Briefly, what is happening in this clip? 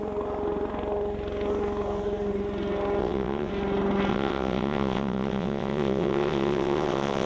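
Piasecki X-49A compound helicopter flying past fast in level flight: rotor and engine noise with several steady whining tones.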